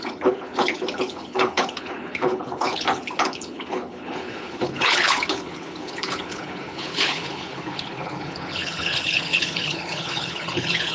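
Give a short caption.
Water running into a kitchen sink amid scattered knocks and clatter of work at the sink.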